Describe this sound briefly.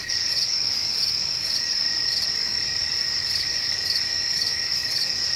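A steady chorus of crickets and other night insects trilling at several pitches, the highest with a fast even pulse.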